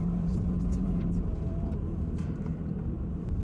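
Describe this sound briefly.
VW Crafter van's diesel engine and road noise heard from inside the cab while it is driven slowly.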